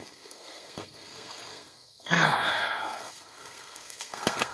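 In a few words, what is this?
breath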